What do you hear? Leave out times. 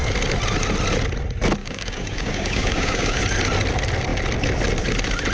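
Traxxas Stampede RC monster truck driving fast over gravel, heard from a camera mounted on the truck: tyres crunching through the stones with the motor running, loud and steady.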